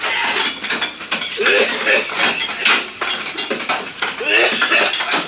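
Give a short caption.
Hand tools clanking and ratcheting on metal as a car is repaired: a continual run of irregular clicks, clinks and knocks.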